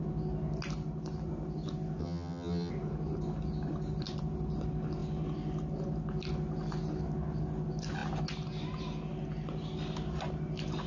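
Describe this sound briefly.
Close-up eating sounds: crisp crunching bites and chewing.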